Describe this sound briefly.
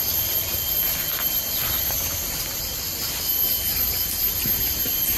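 A steady, faint chorus of insects buzzing in the undergrowth. A few soft knocks and rustles come through it, from footsteps in the grass as someone walks off.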